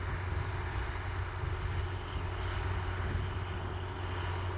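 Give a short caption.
John Deere 7020 tractor's six-cylinder diesel engine running steadily under load while pulling a disk harrow, with a deep steady engine hum.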